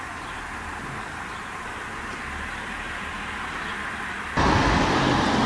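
Steady outdoor background noise with a low rumble that jumps suddenly louder about two-thirds of the way through.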